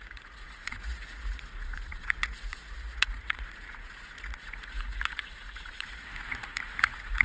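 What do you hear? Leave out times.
Orange 223 downhill mountain bike running fast down a wet, rocky trail, heard from a helmet camera: a steady rushing noise with a low rumble of wind on the microphone, and many sharp clicks and rattles as the bike and tyres hit rocks and bumps.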